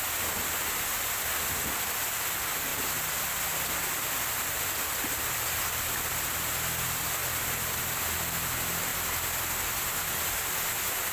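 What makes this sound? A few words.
ambient noise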